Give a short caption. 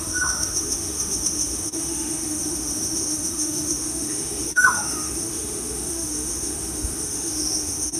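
Crickets trilling steadily in a fast-pulsing high buzz.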